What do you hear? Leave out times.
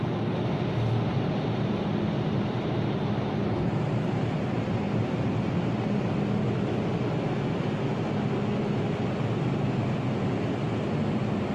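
MTR Tsuen Wan Line M-Train running: a steady hiss and rumble.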